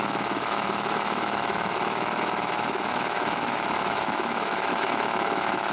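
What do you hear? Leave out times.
British Seagull single-cylinder two-stroke outboard motor running in a test tank of water, its propeller churning the water.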